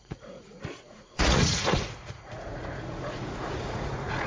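A sudden loud thud about one and a half seconds in, a smaller hit half a second later, then a low steady rumble that slowly swells.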